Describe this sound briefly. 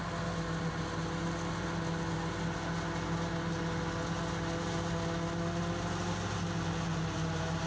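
Claas forage harvester chopping standing maize while a tractor pulling a silage trailer runs alongside it. The engines make a steady, heavy drone that grows slightly louder as the machines come closer.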